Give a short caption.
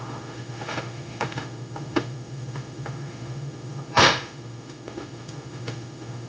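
Scattered small clicks and taps from a 2018 MacBook Pro's aluminium bottom case being pulled up at its edges.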